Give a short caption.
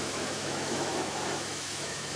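Steady mechanical din and hiss of a car workshop.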